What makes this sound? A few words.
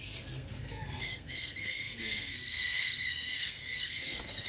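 parakeet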